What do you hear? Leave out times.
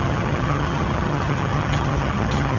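Steady low jet rumble of an Airbus A320-214's CFM56 engines climbing out at a distance, blended with a roadway traffic hum.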